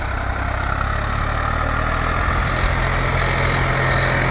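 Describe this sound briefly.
New Holland TT55 tractor's diesel engine running steadily under load, pulling a chisel plough through the soil.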